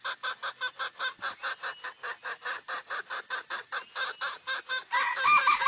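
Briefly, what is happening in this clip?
Junglefowl calls from a lure recording.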